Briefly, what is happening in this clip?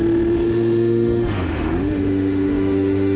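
Kawasaki Z900's inline-four engine heard from the rider's seat at speed, over wind rush. The revs climb, dip sharply at a gear change, fall off.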